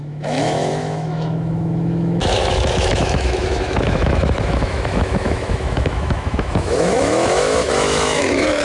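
Dodge Charger with a supercharged 426 V8 accelerating hard on a highway, heard from a car alongside. The engine pitch sweeps up and falls back several times as it pulls through the gears, with a loud, rough stretch in the middle.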